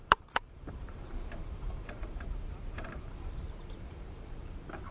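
A few sharp knocks on a small boat, then a low steady rumble with faint ticks as the boat is backed up.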